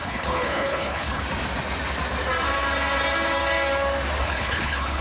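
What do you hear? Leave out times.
Norfolk Southern diesel freight locomotives sounding a multi-tone air horn for the grade crossing as they approach.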